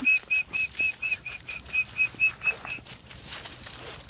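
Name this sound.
puppy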